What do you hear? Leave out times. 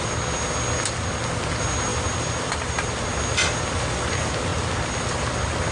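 Samgyetang broth boiling hard in earthenware pots over gas burners: a steady rushing, bubbling noise with a low rumble, and a plastic ladle clicking lightly against the pot a few times.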